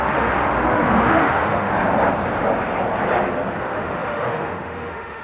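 Freeway traffic passing as a steady rushing noise, fading out near the end.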